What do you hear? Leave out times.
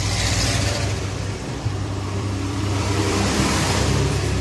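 Loud engine noise with a steady low hum under a hiss.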